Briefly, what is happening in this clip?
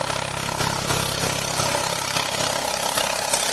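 Helicopter descending and setting down to land: steady, loud turbine and rotor noise.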